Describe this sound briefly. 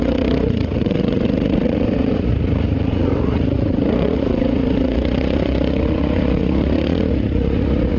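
Dirt bike engine recorded on board, its pitch rising and falling again and again as the throttle opens and closes along a trail.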